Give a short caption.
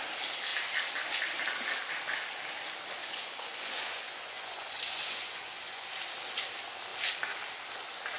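Grass and weeds rustling and snapping as they are gripped and pulled up by hand, in short scattered bursts. A steady high-pitched hum runs underneath.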